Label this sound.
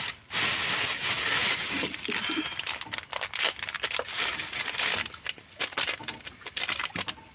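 plastic packet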